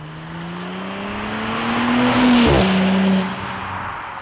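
Audi B9 S4's turbocharged 3.0 V6, with the centre muffler removed by an X-pipe, accelerating hard past the listener. The exhaust note climbs in pitch and grows loud, drops suddenly about two and a half seconds in, then fades as the car pulls away.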